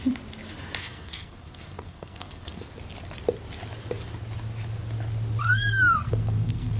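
Young kitten mewing: one loud, high, arching mew about five and a half seconds in, and a fainter short one near the end.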